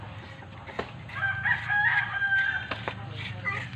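A rooster crows once, a held call of about a second and a half starting just over a second in. Under it come light clicks and scrapes of a metal spoon scooping the flesh out of a young coconut.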